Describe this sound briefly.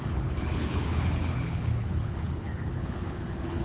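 Street traffic noise: a steady rumble of car and motorbike engines and tyres on a busy city road, with a faint high whine over it.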